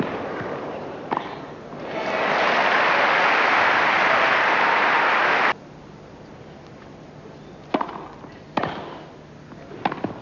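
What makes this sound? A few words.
tennis ball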